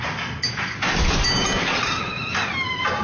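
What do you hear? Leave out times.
Clicks and knocks of cups and dishes at a breakfast table.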